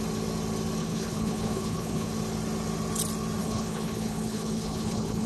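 Pickup truck engine idling steadily with the hood open. A brief high chirp sounds about three seconds in.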